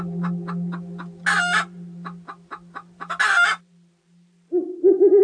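Owl hooting: a run of short, low hoots, each rising and falling in pitch, a few quick ones then single ones about half a second apart, starting after a brief pause. Before that, two short harsh bird calls over faint rapid ticking and a low steady hum.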